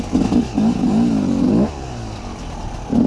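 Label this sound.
motorcycle engine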